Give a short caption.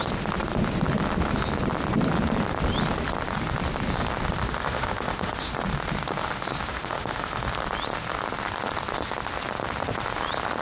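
Rain falling, with many close, sharp drop hits on a hard surface.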